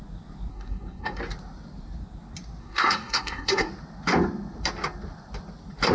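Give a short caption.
Irregular metallic clicks, knocks and scrapes of hand tools and brake parts on a lawn tractor mower deck as a blade brake is reinstalled.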